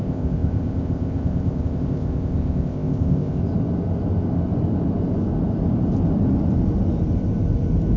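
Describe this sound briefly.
Boeing 737-700's CFM56-7B jet engines heard in the cabin over the wing: a lower running sound with steady tones builds slowly.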